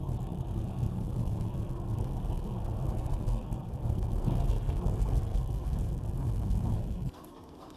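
Steady low road and engine rumble inside a moving car, picked up by a dashcam on a snowy highway. About seven seconds in it cuts off suddenly to a much quieter, steady road noise.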